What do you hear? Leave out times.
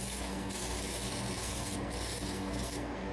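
Aerosol brake cleaner spraying in several bursts of hiss onto a disc-brake rotor hub to wash off wheel-bearing grease.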